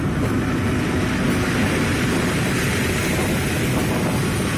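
Locomotive-hauled passenger train passing close at speed: a steady, loud rumble and rush of the coaches' wheels on the rails.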